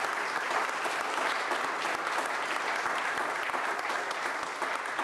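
Audience applauding: many hands clapping, loud and steady.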